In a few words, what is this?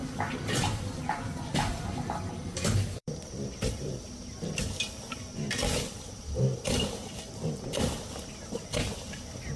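tool strikes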